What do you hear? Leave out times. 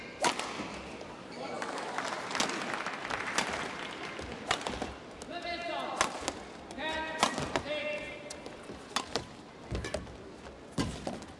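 Badminton rally.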